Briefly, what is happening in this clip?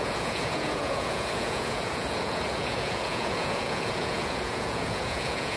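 Steady rushing of water, a continuous even roar of pouring or jetting water at a swimming spot.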